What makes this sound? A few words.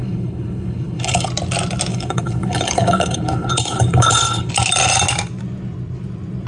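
ice cubes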